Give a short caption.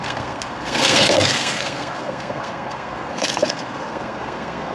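Irregular crunching footsteps on a gravel path, with scattered sharp clicks.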